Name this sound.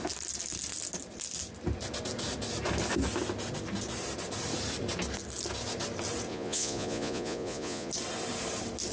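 sandpaper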